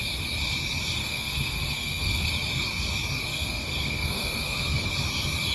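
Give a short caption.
Insects chirping faintly.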